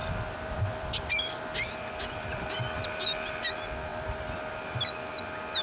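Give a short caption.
Gulls calling: a dozen or so short, sharp cries in quick succession, over a steady hum.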